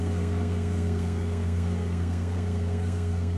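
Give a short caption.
Caterpillar 330C hydraulic excavator's diesel engine running steadily under working load, its note rising and dipping several times as the boom and bucket are worked. A few scraping clatters from the bucket in the mud.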